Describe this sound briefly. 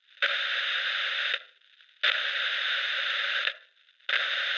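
Two-way radio keying up with no voice.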